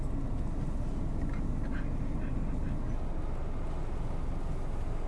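Car engine idling, heard from inside the cabin as a steady low rumble; it is being run to heat the car. A few faint small clicks come about one and a half seconds in.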